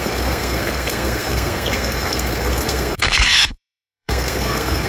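Steady hiss of rain, broken about three seconds in by a loud camera-shutter click sound, after which the sound cuts out completely for half a second before the rain hiss returns.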